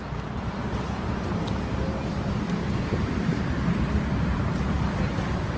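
Steady low rumble of street traffic, growing a little louder toward the middle.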